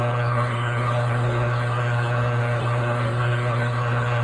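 Steady electrical hum with a few fixed tones over a constant hiss. Nothing else stands out.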